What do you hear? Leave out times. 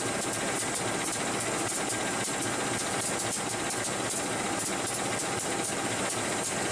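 Diesel locomotive of a ballast train idling steadily at the trackside, with many small clicks over the engine noise.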